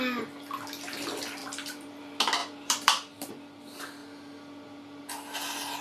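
Water splashing and sloshing in a plastic baby bath as a baby slaps and scoops at it, with a few sharp splashes partway through and a longer swash near the end. A brief baby vocal sound right at the start, and a steady low hum underneath.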